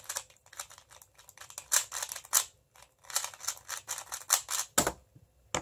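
MoFang Jiaoshi MF2S 2x2 speedcube being turned fast during a timed solve: a dense, irregular run of sharp plastic clicks from the layers snapping round. About five seconds in comes a louder knock as the cube is put down at the end of the solve.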